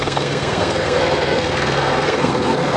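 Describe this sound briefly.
Airbus AS355F2 Ecureuil 2 twin-engine helicopter with two Allison C20F turboshafts, flying in and descending to land.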